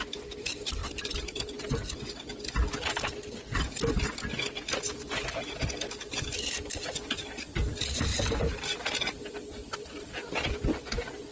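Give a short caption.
Scattered metal clicks and clanks of hands and tools working at a motorhome's rear dual-wheel hub.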